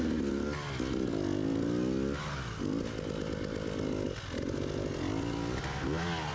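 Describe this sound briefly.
Enduro motorcycle engine heard on board, revving up and down over and over as the throttle is opened and closed.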